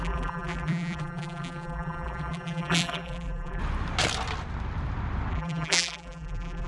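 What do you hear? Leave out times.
A car's engine runs with a steady low rumble while its tyres roll over objects on asphalt. About seven sharp cracks and crunches are heard as things are crushed under the wheels, among them a flashlight and an aluminium energy drink can.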